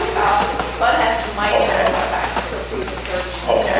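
Speech only: a person talking, too indistinct to make out.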